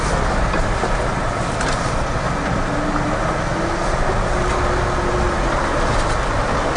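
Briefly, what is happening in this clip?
Jeep driven slowly over a bumpy dirt trail, heard from inside the cab: a steady low rumble with the engine note rising and falling.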